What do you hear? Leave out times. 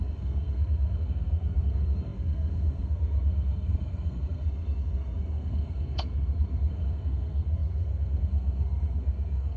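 Low, steady vehicle rumble.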